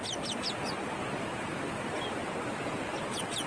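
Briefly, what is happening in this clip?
Scaly-breasted munia nestlings begging to be fed.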